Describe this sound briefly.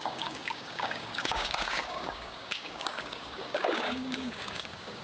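Splashing and sloshing in a shallow stream as a stone is lifted out of the water and someone wades through it, with short irregular splashes throughout.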